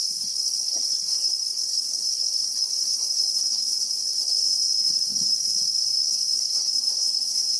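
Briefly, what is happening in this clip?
Dense, steady, high-pitched shrilling of cicadas, the insects known in South Africa as Christmas beetles, with a few faint short bird chirps.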